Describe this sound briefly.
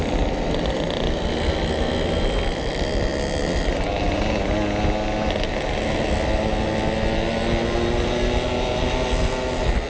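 Yamaha RX-King two-stroke single-cylinder motorcycle engine running under way, its revs rising and falling as the rider accelerates and eases off.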